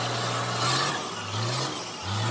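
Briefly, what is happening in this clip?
Toyota Land Cruiser hardtop's engine running under load as it is driven through deep mud, revved repeatedly in short bursts in several clusters, with steady stretches in between, while its tyres spin in the mud.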